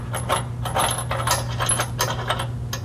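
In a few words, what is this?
bolt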